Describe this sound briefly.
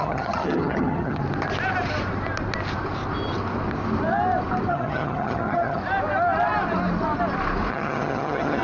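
Busy traffic: vehicle engines running at low speed with a steady low hum, under the chatter of people's voices nearby.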